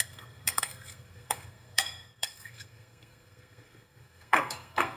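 Spoon and hand knocking against a plastic food-processor bowl as soaked bread is put in: a run of sharp clicks and taps in the first couple of seconds, then two louder, longer scraping sounds about four and a half seconds in.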